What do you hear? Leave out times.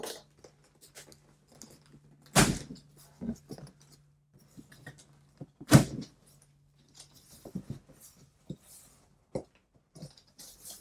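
Cardboard shipping box being opened and handled: irregular scraping, rustling and knocking of cardboard.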